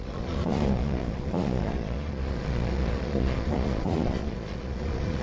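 Passenger train wheels clacking over rail joints and points as the train arrives: single heavy knocks about a second apart, four in all, the last a little before halfway through. A faint steady whine runs under the rumble.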